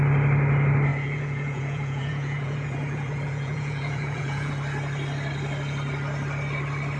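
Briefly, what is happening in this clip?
Fishing boat's engine running steadily at low speed under tow load, with a constant low hum over wind and water noise.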